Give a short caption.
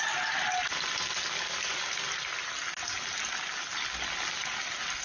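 Tofu cubes frying in hot oil in a stainless steel pan, a steady sizzle.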